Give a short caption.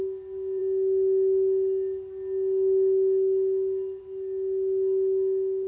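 Singing bowl sounding one steady tone with faint higher overtones.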